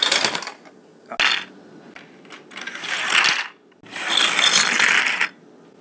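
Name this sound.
toy car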